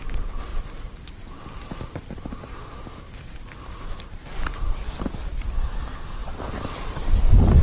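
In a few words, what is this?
footsteps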